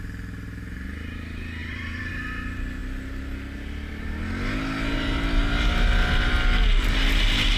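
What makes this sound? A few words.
ATV engine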